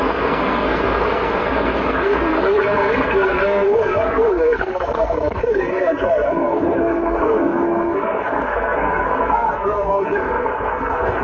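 Garbled, overlapping voices from several CB radio stations transmitting at once over the radio's static hiss, with a steady held tone twice, once in the middle and once near the end. The stations are keying up together to see whose signal comes out on top.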